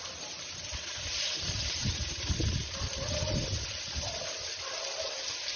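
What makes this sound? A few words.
frying meat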